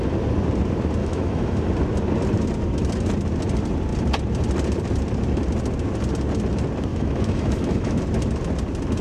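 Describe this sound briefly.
Nissan Navara crew-cab pickup driving on a snow-covered road, heard from inside the cab: a steady engine drone with tyre and road rumble that eases off gradually.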